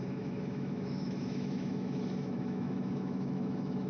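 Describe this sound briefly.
Diesel train's engine idling while stopped at a station, heard from inside the carriage: a steady low hum with constant tones.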